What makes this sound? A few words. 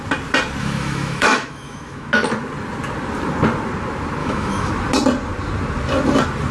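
hammer on pot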